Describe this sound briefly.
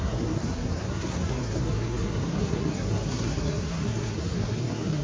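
Steady low outdoor rumble, like distant traffic or a motor.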